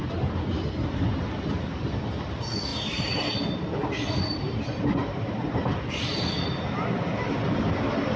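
Indian Railways passenger train running on the rails with a steady rumble. The wheels squeal high-pitched three times: about two and a half seconds in, again a second later, and around five and a half seconds in.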